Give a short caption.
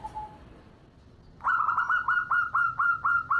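Female zebra dove (perkutut) calling.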